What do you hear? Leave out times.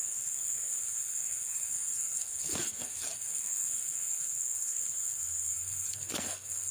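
Steady high-pitched drone of insects, with about six brief sharp taps scattered through.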